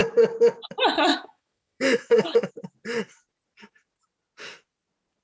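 People laughing over a video call in several bursts of short, quick 'ha' pulses. The laughter dies away after about three seconds, leaving only a faint breath or two.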